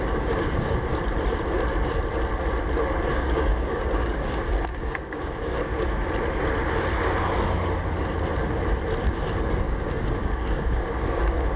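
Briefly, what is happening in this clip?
Steady wind rush over the camera's microphone on a time-trial bicycle ridden at about 35 km/h.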